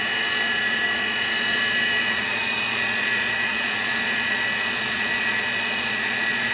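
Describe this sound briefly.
CNC milling machine cutting aluminium with a 14 mm end mill: a steady high whine of spindle and cut.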